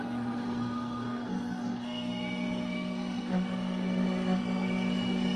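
Snapmaker 2.0 CNC module's stepper motors whining as the carriage travels, in two rising-then-falling sweeps, then a steady high two-note whine from about two seconds in, over a low machine hum with a few faint ticks.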